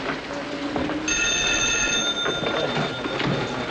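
Old-style desk telephone bell ringing once, a ring of about a second starting a little over a second in, its tone lingering afterwards; a couple of light knocks follow near the end.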